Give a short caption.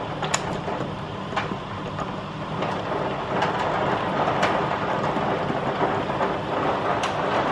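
Heavy rain and hail driven by strong wind.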